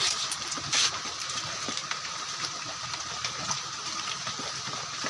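Piglets moving about on the pen floor: scattered light taps and scuffs from their trotters, with a short sharp scuffling noise about half a second in, over a steady background hiss.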